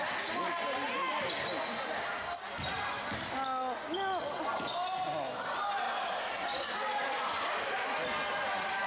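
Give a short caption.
A basketball dribbled on a hardwood gym floor during live play, under the overlapping chatter and calls of spectators and players, all echoing in a large gymnasium.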